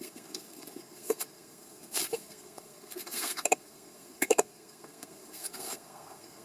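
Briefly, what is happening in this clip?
A small brush scratching and dabbing against a skateboard wheel and the white mould bed around it, with scattered light clicks and taps.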